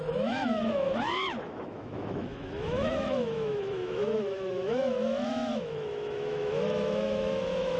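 FPV quadcopter's brushless motors whining, the pitch swinging up and down with the throttle: quick sharp climbs about a second in, then steadier near the end.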